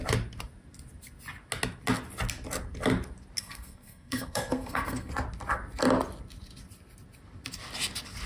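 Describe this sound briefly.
Scattered small metallic clicks, taps and short scrapes of a precision screwdriver and fingertips working on the metal touchpad bracket of a Lenovo ThinkPad X13 Gen 2 palmrest as its screws are taken out and its cable is freed.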